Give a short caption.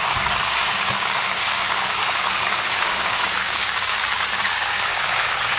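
Beef steaks frying in deep, bubbling fat in a wide metal pan: a steady, loud sizzle.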